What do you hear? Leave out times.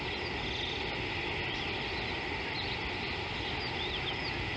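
Steady bush ambience: a dense chorus of small chirping calls from insects and birds over a low background hiss.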